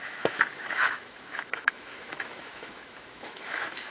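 A cat lapping water from a glass fish bowl: a run of small, irregular clicks.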